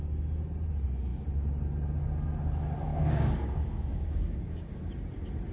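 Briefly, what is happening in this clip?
Steady low engine and road rumble inside a moving car's cabin.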